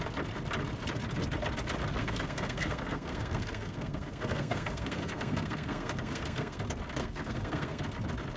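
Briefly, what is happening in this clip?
Heavy rain mixed with hail falling steadily: a dense, even patter of many small hits that keeps up without a break.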